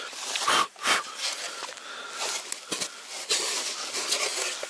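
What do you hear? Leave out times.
A cloth rubbed back and forth over a hard black plastic housing.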